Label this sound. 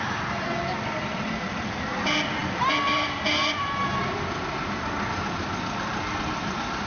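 truck convoy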